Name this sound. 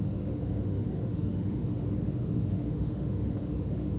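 background noise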